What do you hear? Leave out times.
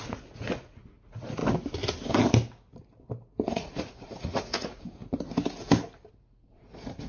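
Alaskan Malamute tearing apart a corrugated cardboard box with its teeth and paws: repeated bursts of ripping and crunching cardboard with short pauses between.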